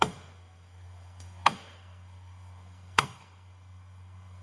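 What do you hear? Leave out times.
Jersey-pattern axe with a 3.5-pound head chopping into a felled white ash.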